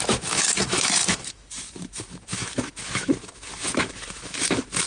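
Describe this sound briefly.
Hands squeezing, pressing and stretching slime across a run of short clips: dense crackling and popping of the slime under the fingers.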